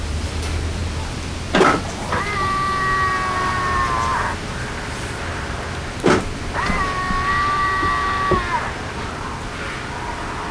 Soundscapes > Other
Car Volvo XC40 Ext unlock lock Zoom H1n